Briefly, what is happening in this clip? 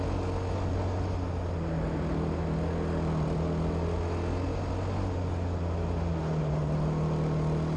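Single-cylinder Briggs & Stratton Animal four-stroke engine of a caged dirt-track kart racing at speed. It revs up and holds on each straight.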